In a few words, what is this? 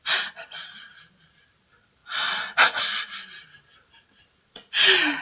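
breathing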